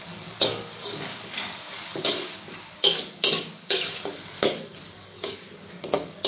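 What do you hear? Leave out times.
A spatula scrapes and taps against a wok while onion, chilli and turmeric-coated beef testicles are stir-fried, with oil sizzling under the strokes.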